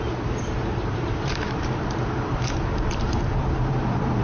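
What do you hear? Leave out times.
House sparrow pecking seeds in a concrete bowl: scattered sharp clicks.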